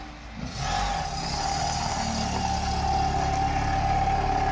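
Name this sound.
car engine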